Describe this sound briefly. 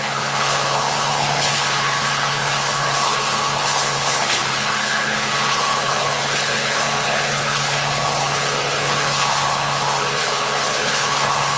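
Japanese petrol brush cutter running at high speed as it cuts through weeds.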